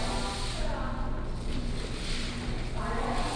New Taipei City Art Center, Taiwan - In the gallery
In the gallery, Electrician under construction